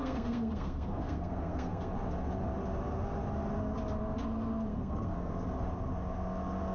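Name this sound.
race car engine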